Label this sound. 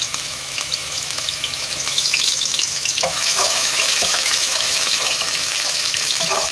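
frying onion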